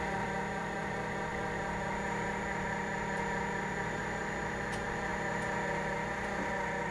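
Ford F-550 rollback tow truck's engine running steadily under the load of its bed winch as the wire rope draws a heavy pickup up the bed.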